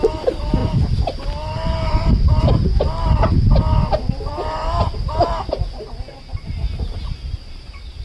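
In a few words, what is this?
rooster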